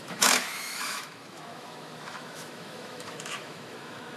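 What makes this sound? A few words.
cordless driver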